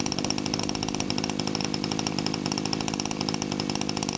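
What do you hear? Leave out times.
NGH GT35 35cc single-cylinder two-stroke gas engine on an RC model plane running on its first break-in run, with the propeller spinning. It holds a steady speed.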